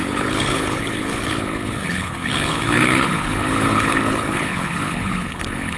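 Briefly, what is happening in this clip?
Motocross bike engine revving up and dropping back again and again through the gears, heard close up from the onboard camera.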